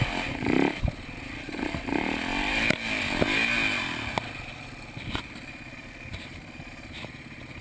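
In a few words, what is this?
dirt bike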